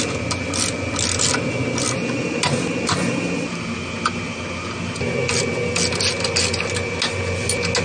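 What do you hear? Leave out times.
Hand tools and metal motorcycle parts being handled and fitted: scattered clinks, scrapes and sharp knocks.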